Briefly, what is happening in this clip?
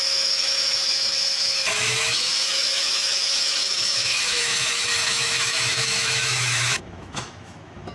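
Electric angle grinder running against a metal winch bracket clamped in a bench vise, a loud hiss over a steady motor whine.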